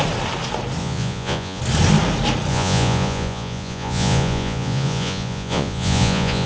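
1960 Willys jeep's engine running at low revs as it crawls over rock, the loudness rising and falling, with a few short knocks.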